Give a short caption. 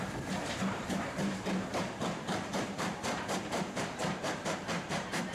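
BR Standard Class 4MT tank locomotive 80104 pulling away with its train.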